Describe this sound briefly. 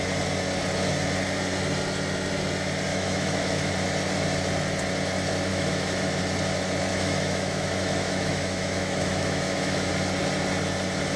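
A 2014 Arctic Cat side-by-side UTV's engine running at a steady cruising speed, its pitch holding constant.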